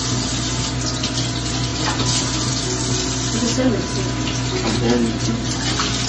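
Kitchen faucet running steadily into the sink while baby bottles are rinsed under it.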